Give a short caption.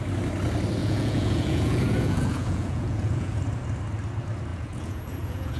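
A road vehicle driving past close by.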